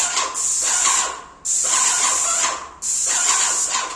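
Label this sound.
paint sprayer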